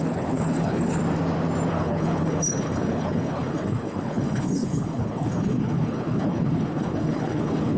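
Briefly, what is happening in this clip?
City street traffic.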